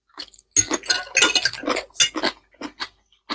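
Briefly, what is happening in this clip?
Close-miked eating sounds: sparse wet mouth clicks and chewing.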